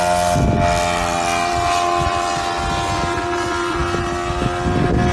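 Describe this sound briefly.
Sportster 60 RC model airplane's engine and propeller droning in flight. The pitch and loudness rise and fall as it makes passes.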